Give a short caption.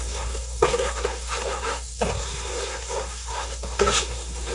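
Butter and minced garlic sizzling gently in a nonstick pot while a wooden spoon stirs through them, with a few brief scrapes of the spoon against the pan.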